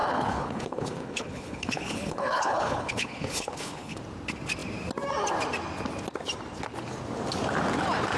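Tennis rally on a hard court: sharp pops of the racket striking the ball and the ball bouncing, with a player's short grunt on some shots. Crowd applause rises over the last second or so as the point ends.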